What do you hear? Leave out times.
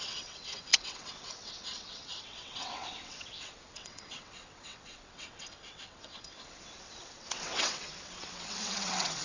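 Long cast with a feeder rod.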